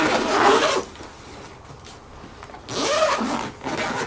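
Zipper on the fabric cover under an upholstered club chair being pulled open in two long rasping pulls, one at the start lasting about a second and another about three seconds in.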